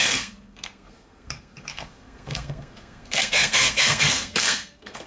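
Cordless impact wrench running lug nuts onto a car wheel in short hammering bursts. There is one burst at the start, then a lull with small clicks, then three bursts in quick succession about three and a half seconds in.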